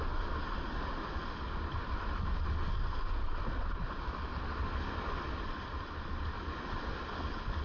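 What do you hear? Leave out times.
Whitewater rapids rushing around a kayak, with the paddle splashing in the water and a low rumble of wind on the microphone.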